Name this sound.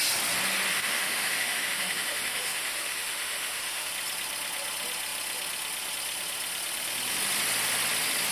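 car engine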